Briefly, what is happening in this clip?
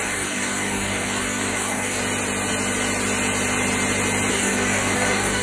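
Pallagrosi sawing machine running, a steady machine hum of electric motors with several low tones.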